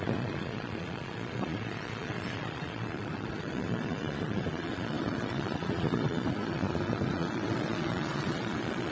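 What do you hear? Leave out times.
Wind rushing on the microphone over the running engine of a moving motor scooter.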